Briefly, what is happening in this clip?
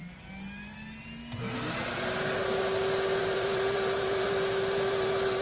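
Desktop CNC spindle spinning up with a faint rising whine.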